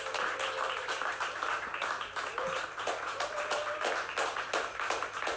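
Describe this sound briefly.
Audience applauding.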